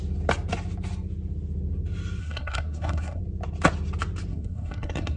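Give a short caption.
Clicks and light plastic handling noise as metal clips are pushed into a plastic fairing panel.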